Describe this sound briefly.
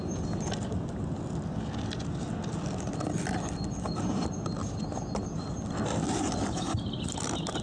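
Small scattered clicks and crackles from a radio-controlled truck rolling slowly over twigs and leaf litter.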